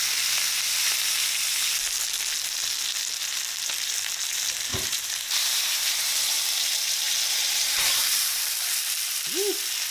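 Whole spadefish frying in hot oil and butter in a nonstick skillet, sizzling steadily.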